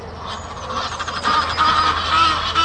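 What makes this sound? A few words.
goose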